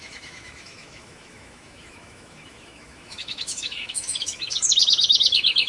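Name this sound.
bird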